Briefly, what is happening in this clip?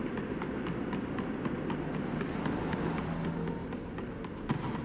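Many basketballs bouncing on asphalt at once, a dense unbroken patter of bounces.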